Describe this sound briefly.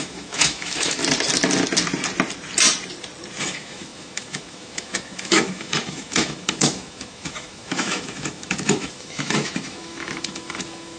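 Light clicks, taps and scraping of fingers handling a plastic model locomotive and turntable, irregular.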